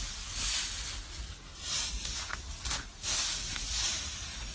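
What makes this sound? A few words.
straw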